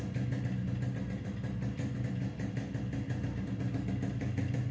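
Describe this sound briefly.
2001 Yamaha RXS 115's single-cylinder two-stroke engine idling steadily, with an even, rapid firing beat from the exhaust.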